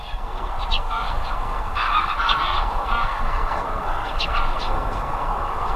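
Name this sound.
goose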